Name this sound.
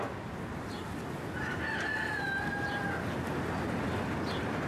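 rooster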